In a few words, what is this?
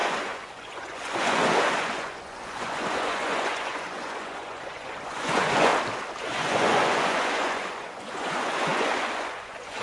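waves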